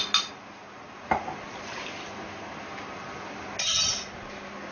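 A metal teaspoon clinks against a ceramic mug as chicken stock is stirred: a few quick clinks at the start and one more just over a second in. About four seconds in there is a brief rush of liquid as the stock is poured.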